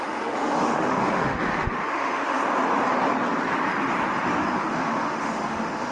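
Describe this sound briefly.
Road traffic passing on the bridge.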